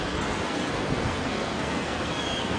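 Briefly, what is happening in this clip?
Steady rushing outdoor background noise.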